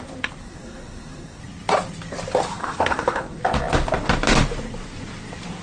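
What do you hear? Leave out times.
Aluminium MacBook Pro laptops handled, knocking against each other and set down on a wooden floor: a scattered series of light knocks and clinks.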